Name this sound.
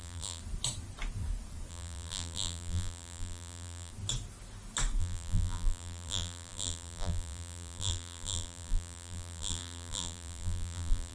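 computer mouse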